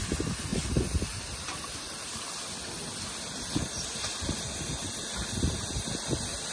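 Tap water running steadily, with irregular sloshing and splashing as food is rinsed by hand in a bowl.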